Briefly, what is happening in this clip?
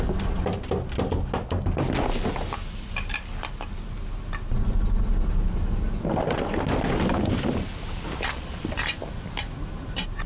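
Full aluminium soda cans crushed under a car tyre: bunches of sharp cracks and crinkling metal as the cans buckle and split.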